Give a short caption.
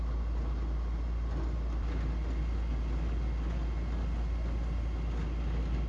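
Steady, loud low rumble of heavy truck diesel engines running at a fire scene: the fire engine and water tanker pumping a water jet.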